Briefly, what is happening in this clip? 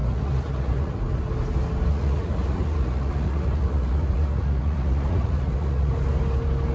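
1980 MCI MC9 coach driving at highway speed, heard from inside the cab: a steady diesel engine drone mixed with road and wind noise.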